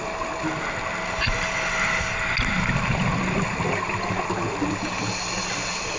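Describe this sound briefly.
An Amazon parrot calls in a short run of rising and falling squawks.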